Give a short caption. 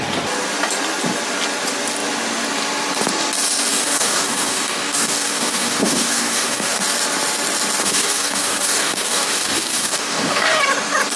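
Arc welding on a steel shaft held in a lathe chuck: a steady crackling hiss as weld is laid on to build up the worn section of the shaft.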